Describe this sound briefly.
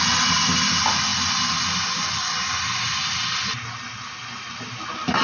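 Water poured into hot oil and golden-brown fried onions in an aluminium pot, setting off a loud sizzle.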